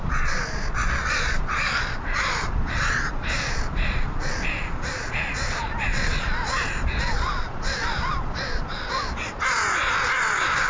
When I arrived at the Crows's Tavern ...
BC, Canada, 17 December 2013, 09:45